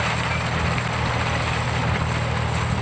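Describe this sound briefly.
Vintage International tractor engine running steadily under load while pulling a working grain binder, with the binder's mechanism clattering underneath.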